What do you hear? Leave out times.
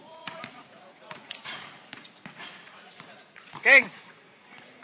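A basketball bouncing on an outdoor hard court, a scatter of irregular knocks.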